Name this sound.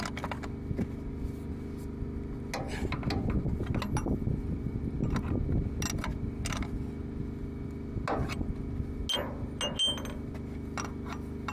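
wrench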